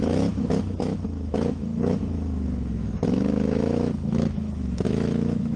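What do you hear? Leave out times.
Polaris Scrambler 4x4 ATV engine revving up and down over and over as the throttle is opened and closed, with frequent clattering knocks from the quad jolting over rough ground.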